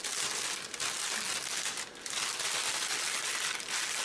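Clear plastic bag crinkling irregularly as it is rolled and wrapped tightly around a bundle of small packets of diamond-painting drills.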